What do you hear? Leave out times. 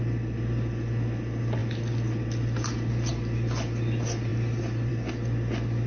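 Close-up eating sounds: scattered bites, crunches and wet chewing as someone eats fresh cucumber sticks and rice by hand. A steady low hum runs underneath.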